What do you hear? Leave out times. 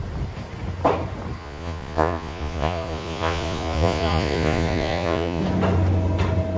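Street traffic: vehicle engines running with a low rumble that swells a few times, with a few short knocks and background voices.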